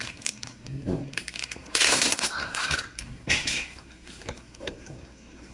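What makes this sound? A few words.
foil wrapper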